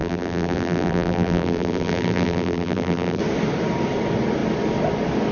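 Mazak Variaxis i-700T five-axis machining centre running between cuts, a steady mechanical hum with a faint steady whine, and a short hiss about two seconds in.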